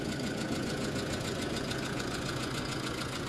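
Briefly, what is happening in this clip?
Kia Bongo III truck's engine idling steadily with a fine, even clatter.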